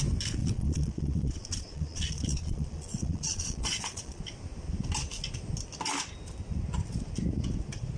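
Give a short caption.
Wind buffeting the microphone in uneven gusts, with scattered light clicks and knocks.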